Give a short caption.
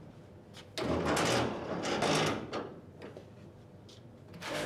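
A few knocks and a clatter of handling.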